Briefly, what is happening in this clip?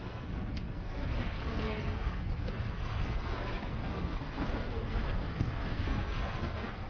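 Wind buffeting the microphone over water washing along the hull of a sailboat under sail, a steady rushing with a heavy low rumble.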